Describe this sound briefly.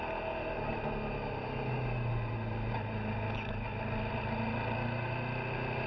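Suzuki V-Strom 650XT's V-twin engine running under way with wind rush.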